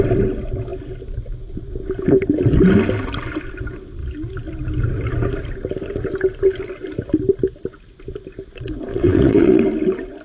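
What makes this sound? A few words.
underwater water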